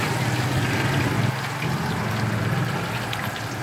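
A steady low engine-like hum that eases off about one and a half seconds in, with a light crackle of oil frying in a pan.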